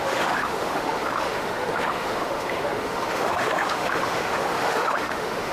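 Flowing, lapping water: a steady rush with scattered small splashes.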